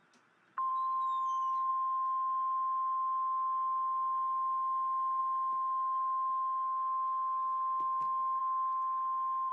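Loud NOAA Weather Radio 1050 Hz warning alarm tone: one steady, unbroken high tone that starts about half a second in, holds for about ten seconds and cuts off abruptly. It is the attention signal that comes before a broadcast severe thunderstorm warning.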